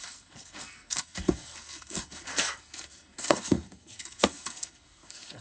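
Steel trowel scraping and clinking against a galvanised metal mixing board as mortar is scooped up, a run of separate sharp scrapes and knocks, loudest a little past the middle.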